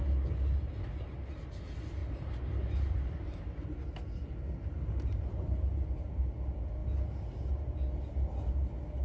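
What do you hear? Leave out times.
High Speed Train (Class 43 power cars with Mark 3 coaches) running at speed, heard from inside a passenger coach.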